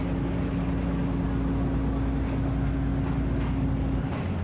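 Hitachi diesel multiple unit's diesel engine running with a steady, even drone. Near the end the drone cuts off suddenly and a rougher rumble takes over.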